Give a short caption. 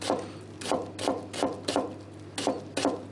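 Kitchen knife slicing an onion on a plastic cutting board.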